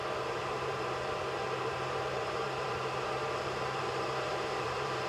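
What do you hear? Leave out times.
Steady hum of running machinery with several steady tones held throughout, like generators and equipment cooling fans.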